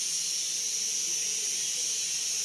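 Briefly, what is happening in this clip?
A steady high-pitched hiss that holds at one level throughout, with a faint low hum beneath it.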